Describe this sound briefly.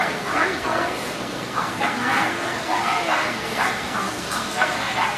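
Dogs barking, short barks repeated many times over a background of crowd chatter.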